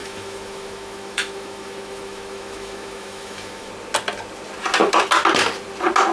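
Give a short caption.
Scattered clicks and light metallic clinks of a small finned heatsink being set onto a graphics card's GPU and bench gear being handled.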